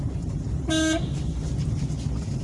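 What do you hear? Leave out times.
Steady road and engine rumble heard from inside a moving car's cabin.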